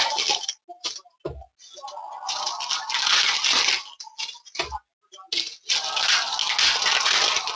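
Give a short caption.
Plastic trading-card pack wrappers crinkling and crackling as the packs are handled and opened by hand, in three bouts with short pauses between.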